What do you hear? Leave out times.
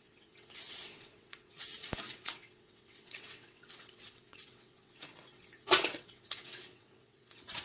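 Kitten batting and chasing a small toy across a hardwood floor: scattered taps, clicks and short crackly rustles.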